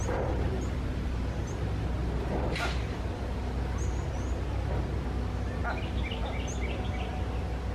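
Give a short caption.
Birds chirping over a steady low rumble of outdoor background noise.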